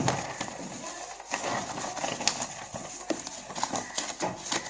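Paper pages of a ruled answer booklet being turned and handled: soft rustling with scattered light ticks and taps at irregular intervals.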